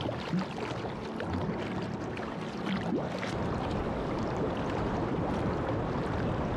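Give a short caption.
A sea kayak being paddled: a double-bladed paddle dips and splashes again and again, and water laps against the hull in choppy water.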